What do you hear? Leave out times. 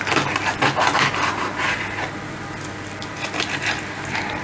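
Knife cutting a whole king salmon in half.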